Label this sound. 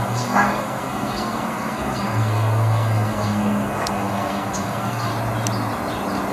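dog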